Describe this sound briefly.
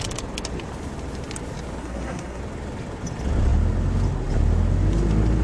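A four-wheel-drive jeep's engine running as it drives over a rough mountain dirt track, making a heavy low rumble.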